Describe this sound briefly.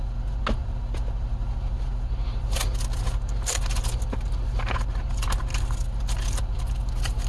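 Scattered light clicks and metallic clinks of hex drivers and small parts being worked on a plastic RC car chassis.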